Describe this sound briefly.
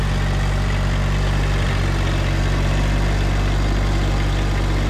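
Massey Ferguson compact tractor's diesel engine running steadily while it works its front loader, heard from the seat.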